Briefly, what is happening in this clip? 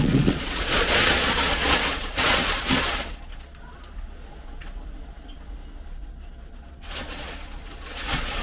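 Clear plastic roasting bag crinkling as it is handled, in two long stretches.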